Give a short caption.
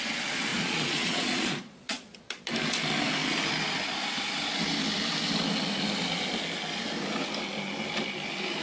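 Analog model trains running on the layout: the small electric motors whir and the wheels roll over the track as a steady whirring.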